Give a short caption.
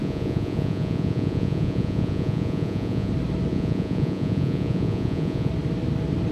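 A steady low mechanical hum with a faint constant tone above it, unchanging throughout.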